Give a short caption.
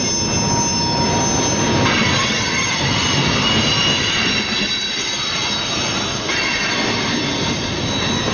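Freight train of tank cars rolling past close by: a steady rumble and clatter of wheels on rail, with steel wheels squealing in high, shifting whines that swell and fade.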